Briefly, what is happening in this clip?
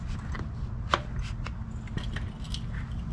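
Hands handling a sheet against a steel axle tube, making light rustles, scrapes and scattered irregular clicks over a steady low rumble.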